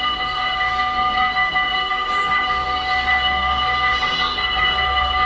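Dutch railway level-crossing bell ringing rapidly and steadily, about five strokes a second, sounding while the barriers are down: the warning that a train is approaching. Faint bird chirps come in around the middle.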